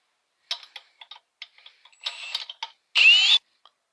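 A few clicks and knocks, then short runs of a power drill turning the crankshaft of a Puch TF/SG oil-pump test jig. The last run, a little past three seconds in, is the loudest and carries a whine that bends upward.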